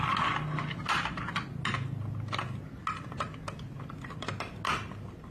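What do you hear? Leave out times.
Plastic toy dump truck and large building bricks being handled: irregular sharp clicks and knocks of plastic on plastic, with stretches of scraping as the dump bed and bricks are moved.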